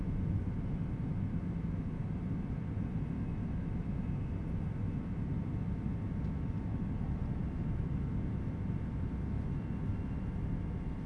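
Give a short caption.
Running noise of an E2 series Shinkansen heard inside the passenger car: a steady low rumble of the wheels and track, with a faint steady hum of the traction motors.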